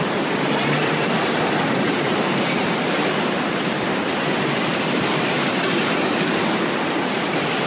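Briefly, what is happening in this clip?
Steady mechanical din of a carton palletizing line running, its roller conveyors and palletizer working, with a few light knocks along the way.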